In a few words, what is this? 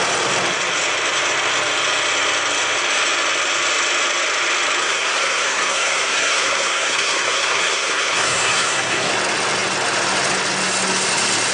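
milling machine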